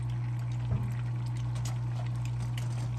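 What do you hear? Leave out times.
Cubed potatoes frying in butter and olive oil in a nonstick pan, a steady sizzle with many small crackles and spits. A steady low hum runs underneath.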